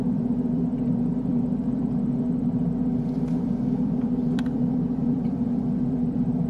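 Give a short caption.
Steady low mechanical hum, one unchanging tone with overtones, with a few faint clicks.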